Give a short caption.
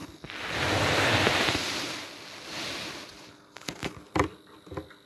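Handling noise as the camera is picked up and moved.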